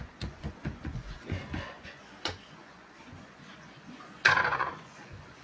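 Hands and a kitchen knife handling raw butterflied chicken breasts on a woven placemat: light taps and clicks, then one louder, brief scraping sound about four and a half seconds in.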